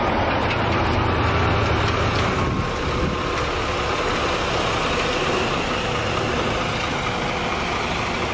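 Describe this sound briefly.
Diesel engines of large coach buses running at low speed as the buses manoeuvre, a steady low rumble.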